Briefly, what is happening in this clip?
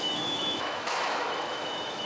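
Assembly-plant ambience in a bus body shop: steady machinery noise with a constant high whine and a low hum.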